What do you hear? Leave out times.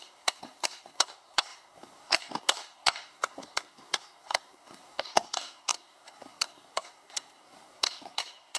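Hand claps and body slaps from two people performing a clapping and slapping dance routine.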